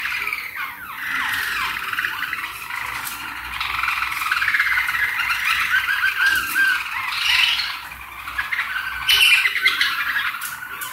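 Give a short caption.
Small caged pet birds calling.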